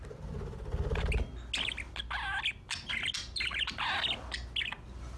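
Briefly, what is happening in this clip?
Pet budgerigars chirping in quick, dense bouts of high chirps with short pauses between.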